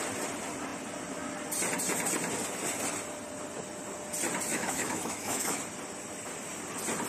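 An automatic corrugated partition assembling machine running: a dense mechanical clatter with a steady hum underneath. Every couple of seconds it swells for a second or so with a louder hiss.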